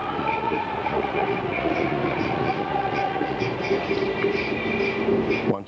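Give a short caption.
Choir singing Latin Gregorian chant in a requiem mass, with long held notes that shift slowly in pitch.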